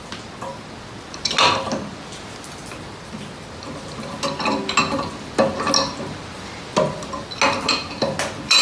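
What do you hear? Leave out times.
Large steel pipe wrench clinking and clanking against the nut and bolt of a homemade sleeve puller as the nut is turned in short strokes to draw a cylinder sleeve out of a tractor engine block. Sharp metal clicks come in uneven clusters.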